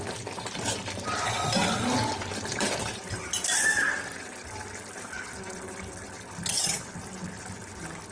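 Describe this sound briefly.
Steel ladle stirring thick gravy in a stainless steel pot, with a wet stirring sound and several sharp metal clinks spread through it.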